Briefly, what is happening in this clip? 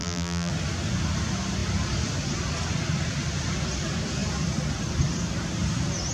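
Steady outdoor background rumble with a few short, high sweeping chirps.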